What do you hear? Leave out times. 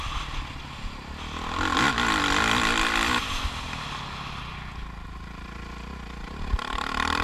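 Motocross bike engine revving hard and backing off again and again.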